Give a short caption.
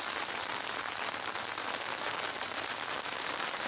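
Steady rain falling on open water, a dense, even patter of drops splashing on the surface.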